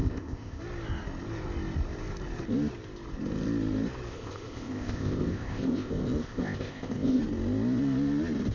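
Yamaha YZ250 two-stroke dirt bike engine revving up and down over and over as the throttle is worked on a rough trail. The engine noise dips briefly near the end.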